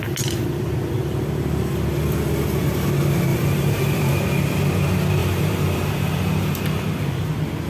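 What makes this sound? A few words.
hose plug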